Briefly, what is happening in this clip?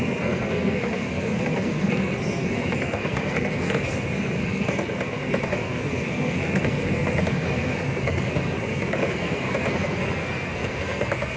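Passenger train running at speed, heard from inside the carriage: a steady rumble of the wheels on the rails, with a few faint clicks.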